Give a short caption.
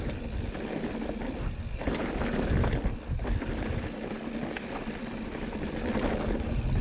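Mountain bike riding down a dirt singletrack.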